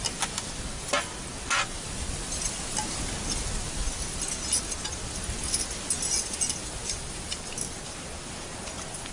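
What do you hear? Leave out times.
Low, steady wind rumble with a few light metallic clinks and jingles.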